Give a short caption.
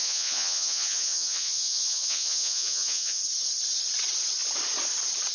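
A jungle river in full flood rushing steadily, with small irregular splashes in it.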